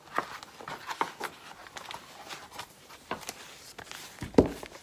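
Soft scattered rustles and clicks of a hardcover picture book being handled and closed, with one louder thump about four and a half seconds in.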